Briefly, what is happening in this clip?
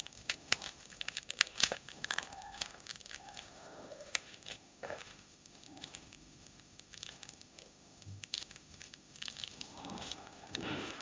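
Hands kneading and squeezing a lump of stiff, hard slime with liquid soap being worked in to soften it, giving irregular sharp clicks and crackling pops.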